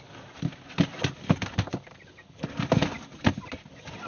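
Irregular hollow knocks and scrabbling on a cardboard box as chickens shift and scratch about inside it, in two bunches.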